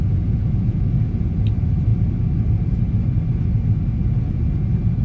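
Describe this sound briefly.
Steady low rumble of airliner cabin noise in flight, the engines and rushing airflow heard from a window seat.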